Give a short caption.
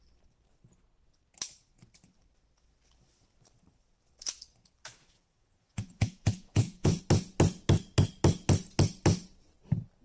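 Pietta 1851 Navy snubnose .44 percussion revolver being handled during loading.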